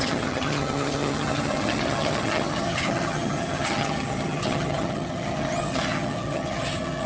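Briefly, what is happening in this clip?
Natural-gas engine of an Autocar ACX garbage truck running and revving while the McNeilus Zero Radius side-loader's hydraulic arm works, its whine rising and falling as it lifts, dumps and lowers carts.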